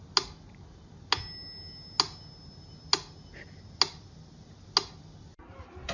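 Clock-like ticking: six sharp ticks, a little faster than one a second, with a thin high ringing tone after the second tick. The ticking stops about a second and a half before the end.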